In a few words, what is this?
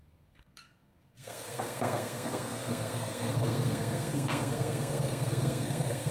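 electric motor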